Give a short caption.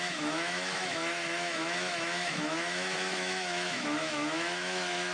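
Sport motorcycle engine held revved in a burnout, the rear tyre spinning on the spot.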